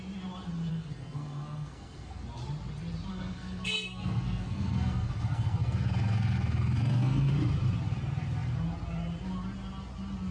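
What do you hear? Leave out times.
Street traffic.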